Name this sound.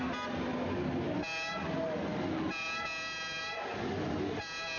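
horn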